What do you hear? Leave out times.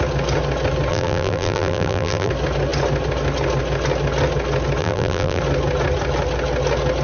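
Singer Heavy Duty electric sewing machine stitching through climbing rope: a steady motor hum with a rapid needle clatter.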